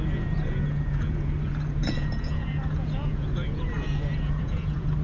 urk: staverse kade - the city, the country & me: beach opposite industrial harbour
evening ambience
the city, the country & me: june 11, 2013
Urk, The Netherlands, 11 June 2013